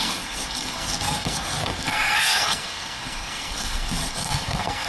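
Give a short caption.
Knife slicing through air-dried cured pork tenderloin on a wooden cutting board.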